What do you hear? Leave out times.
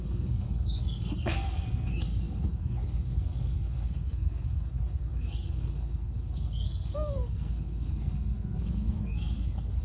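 Forest ambience: a steady high insect drone with scattered short chirping calls and a low rumble underneath.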